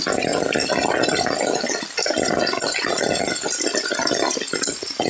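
Heavy rain falling, a dense patter of drops hitting close by, fading away near the end.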